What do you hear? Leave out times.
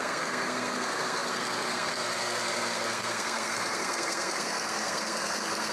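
Engine of a Lollini 500 mobile scrap metal baler shear running steadily.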